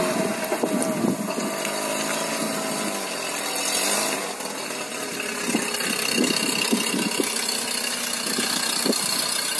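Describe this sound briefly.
Opel Frontera's engine revving up and down in repeated bursts as the SUV churns through a muddy, water-filled pit.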